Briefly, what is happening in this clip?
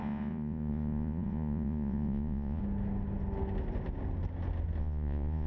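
Honda Civic ice racer's engine running hard, heard from inside the cabin, its revs held high and wavering as the car is driven.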